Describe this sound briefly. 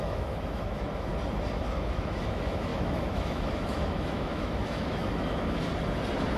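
R62 subway train pulling into the station: a steady rumble of wheels on rail, with the motor whine falling in pitch as it slows. After it stops there is a steady high tone and a few sharp clicks.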